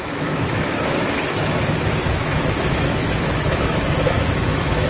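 Fire engine's diesel engine running steadily while it pumps water to charged hose lines, a loud, even rumble.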